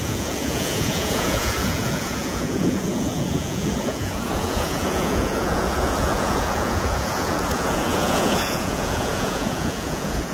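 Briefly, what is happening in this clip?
Wind rushing over the microphone with the steady wash of ocean surf behind it, swelling and easing a little without any pattern.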